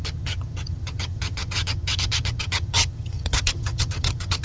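A nail file scraping across a painted fingernail in quick back-and-forth strokes, about six a second, filing the top layer of nail polish off the nail.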